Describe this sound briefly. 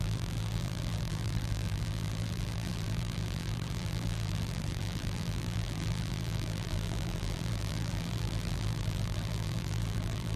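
Light helicopter's engine and rotors in flight, heard from inside the cabin: a loud, steady drone with a strong low hum that holds unchanged throughout.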